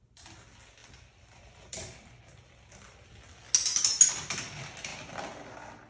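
Marble clattering down a plastic marble-run track: a sudden burst of rapid clicks and rattling about three and a half seconds in, fading over about two seconds. A single faint knock comes about one and a half seconds in.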